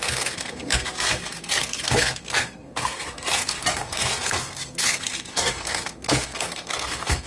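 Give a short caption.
Plastic snack wrappers and a plastic bag crinkling as they are handled and dropped into a clear plastic container, in a dense, irregular rustle.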